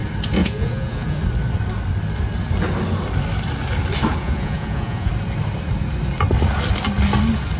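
Plantain slices deep-frying in hot oil, a steady sizzle, with a few sharp clicks of metal tongs against the pot as the pieces are put in and moved.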